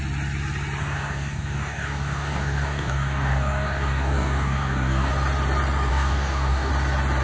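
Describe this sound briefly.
Komatsu D20P bulldozer's diesel engine running steadily.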